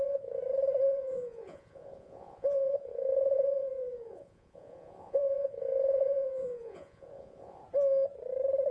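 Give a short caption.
White red-eyed Barbary dove (puter putih) cooing steadily.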